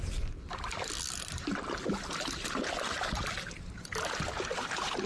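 Irregular water splashing and gurgling at the edge of a creek, with short knocks and rustles from a landing net and fishing rod being handled among the rocks.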